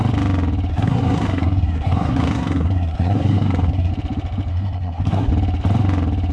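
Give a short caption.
Single-cylinder four-stroke ESO motorcycle engine running and being blipped.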